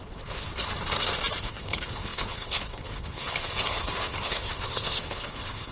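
Construction-paper strips rustling and crinkling as they are bent and threaded in and out of a paper band, in a few soft stretches.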